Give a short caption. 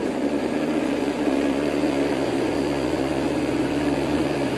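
IKRA IEVL 1738 electric lawn scarifier's 1700 W motor spinning the bladed scarifier roll, a steady hum over a whir.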